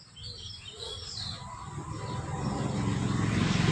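A few bird chirps early on, then the low rumble of a motor vehicle's engine growing steadily louder as it approaches.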